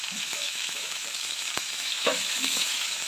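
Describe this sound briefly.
Whole masala-marinated tilapia (jalebi fish) shallow-frying in hot oil in a flat pan.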